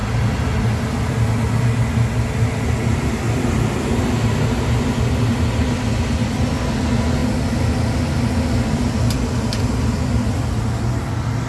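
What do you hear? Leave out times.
A 100-ton Trane IntelliPak rooftop HVAC unit running: a steady low mechanical hum and drone.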